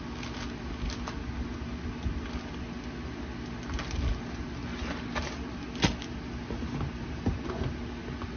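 Scattered light clicks and knocks from handling food and containers in a kitchen, over a steady low hum.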